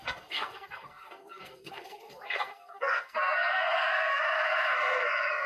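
Chickens clucking, with some short knocks and rustles. About three seconds in, a rooster crows once: one loud, long crow of about two and a half seconds that tails off at the end.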